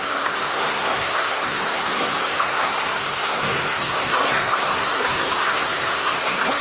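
Heavy downpour with hail, a steady hiss of drops and hailstones hitting the ground and foliage.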